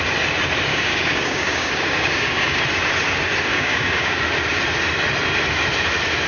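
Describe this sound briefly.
Loaded grain hopper wagons rolling past on steel rails: a steady rumble of wheels with a high squeal and scattered clicks from the wheels.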